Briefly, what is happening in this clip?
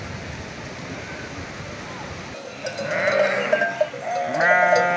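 Sheep bleating over a steady rush of flowing river water: a couple of single bleats early on.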